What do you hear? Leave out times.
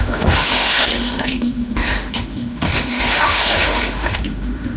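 Spatula stirring whisked yogurt into chicken masala in a pot.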